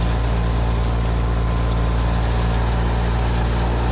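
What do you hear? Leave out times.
Ford 4610 tractor's three-cylinder diesel engine running steadily under load, driving a wheat thresher through its PTO shaft, together with the thresher's running machinery.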